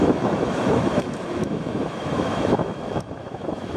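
Wind buffeting the microphone over the wash of surf breaking on the beach, easing about three seconds in.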